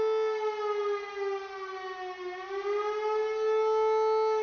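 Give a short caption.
Elektror L1 air-raid siren, a World War II-era motor siren, sounding the German civil-protection warning signal.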